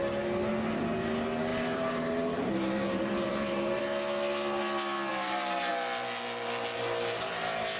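NASCAR stock car V8 engines running at speed. The pitch climbs, drops sharply about two and a half seconds in as a driver shifts up, climbs again, then falls away as a car passes by. A second car's engine can be heard underneath.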